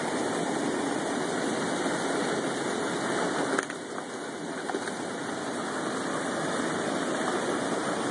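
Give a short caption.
Steady rush of white water pouring over a low river dam and churning among the rocks below, a constant, even noise.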